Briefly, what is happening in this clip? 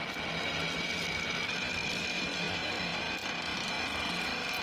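Many glass marbles rolling and clacking along a wavy groove in a wooden track: a dense, steady rattle of marble against marble and wood.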